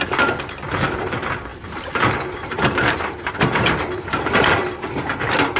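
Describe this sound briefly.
Metal creaking and grinding as a boat lift's frame is pried up and forward over a steel pipe.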